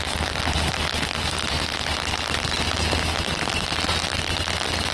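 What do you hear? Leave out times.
Steady light rain pattering, a dense crackle of fine drops, over a faint low steady hum.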